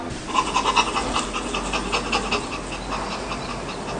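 A dog panting faintly in quick, even breaths.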